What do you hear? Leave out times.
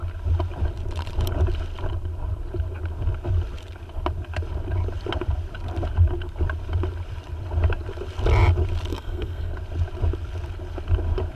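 A small sailing dinghy underway: water splashing and lapping against the hull, over a constant low wind rumble on the microphone.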